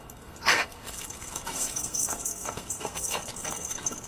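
A short sharp sound less than a second in, then a steady high-pitched buzz with scattered soft ticks and taps.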